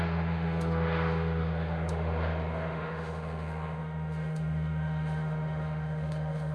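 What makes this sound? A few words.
engine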